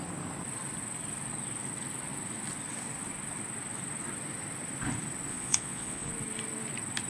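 Steady high-pitched drone of insects, with a few faint clicks and one sharp click about five and a half seconds in.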